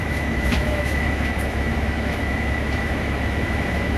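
Transit bus cabin noise: a steady low engine and road rumble under a thin, constant high whine, with a few faint clicks and rattles.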